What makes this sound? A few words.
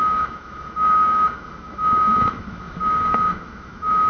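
warning beeper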